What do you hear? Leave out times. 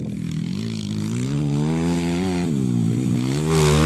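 Wind rushing on the microphone.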